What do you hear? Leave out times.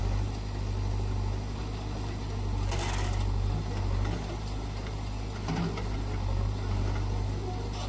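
JCB backhoe loader's diesel engine running steadily while its backhoe arm breaks down a brick building, with crashes of falling bricks and rubble.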